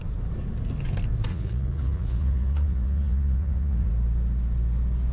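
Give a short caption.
A vehicle's engine and road rumble heard from inside the cabin, with a few knocks and rattles.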